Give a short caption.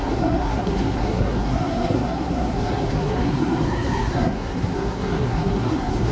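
Steady low engine drone with a constant rush of water noise, and a few faint held tones coming and going over it.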